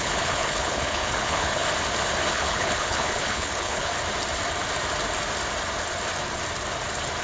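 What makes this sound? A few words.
rain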